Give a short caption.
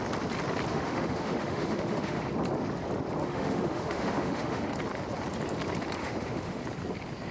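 Steady wind noise buffeting a chest-mounted action camera's microphone, mixed with the tyre roar and rattle of a mountain bike descending a dirt forest trail.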